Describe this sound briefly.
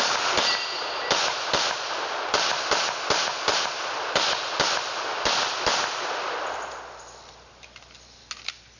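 A shot timer's start beep.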